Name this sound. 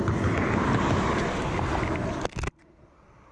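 road traffic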